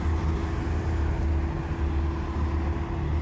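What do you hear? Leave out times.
Steady road traffic noise with a continuous low rumble. Three vehicles pass louder.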